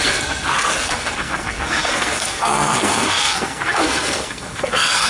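Water splashing as a man wades out of a pond through the shallows, with ducks quacking. The loudest bursts come about two and a half seconds in and again near the end.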